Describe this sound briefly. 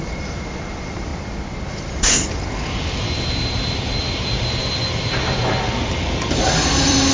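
KHC500 CNC dovetail mortising machine: after a sharp click.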